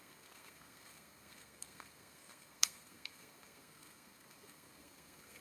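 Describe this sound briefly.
Metal spatula scraping and crumbling a baked powder blusher out of its clear plastic compact. There are a few separate sharp clicks.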